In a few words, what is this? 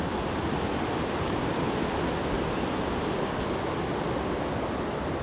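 creek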